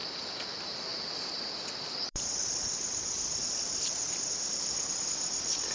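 Insects chirping in a steady, high-pitched chorus, typical of crickets or cicadas in countryside. About two seconds in, the sound drops out for an instant at an edit, and the chorus resumes slightly higher in pitch.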